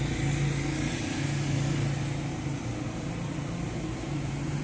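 A steady low engine hum over street noise.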